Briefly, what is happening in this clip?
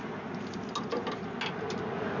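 Road traffic.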